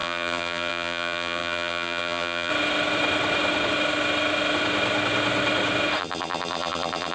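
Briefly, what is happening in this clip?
An electric drill's motor runs with a steady hum.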